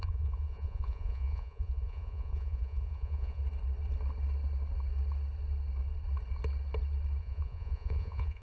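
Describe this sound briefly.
Wind buffeting a GoPro Hero 4 action camera's microphone as a mountain bike rolls down a flagstone path: a loud, steady low rumble.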